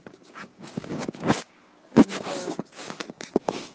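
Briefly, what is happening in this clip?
Handling noise from a handheld camera.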